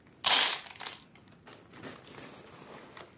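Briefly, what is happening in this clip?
Clear plastic bag crinkling as unhulled oats are shaken out of it onto a plastic tray on a kitchen scale.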